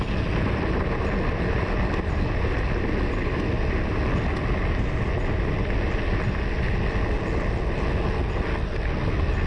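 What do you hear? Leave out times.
Mountain bike riding fast down a dirt trail: wind rushing over the camera microphone with a steady loud rumble, and the bike rattling and clicking over bumps.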